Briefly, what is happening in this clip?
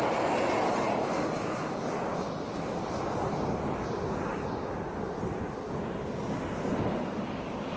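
Boeing 767-300ER's twin jet engines at takeoff thrust.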